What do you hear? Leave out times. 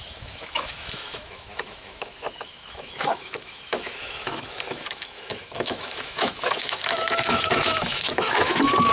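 Key working a padlock and the padlock being unhooked from a steel hasp on a wooden shed door.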